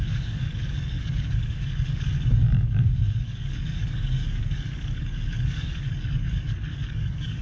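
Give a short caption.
Car driving at a steady cruising speed: a continuous low rumble of engine and road noise.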